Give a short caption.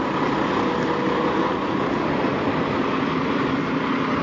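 Semi truck's diesel engine idling steadily close by, with a constant whine running over the engine noise.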